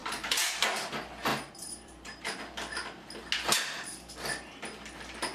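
Plastic hardware bag crinkling and rustling in the hands as assembly screws are picked out of it, with small irregular clicks and clinks of the metal screws.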